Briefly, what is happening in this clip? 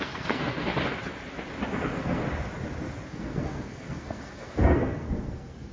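Thunder in a severe thunderstorm.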